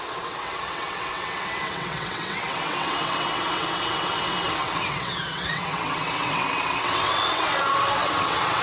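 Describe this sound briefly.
Cordless drill boring into a solid wooden cutting board.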